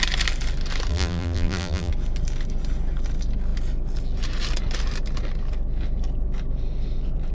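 Paper food wrapper crinkling and rustling in short clusters while a Crunchwrap is bitten and chewed, over a steady low hum in the car cabin.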